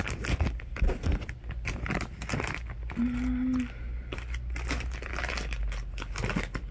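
Plastic jelly bean bag crinkling and tearing as it is handled and opened, a quick irregular run of crackles.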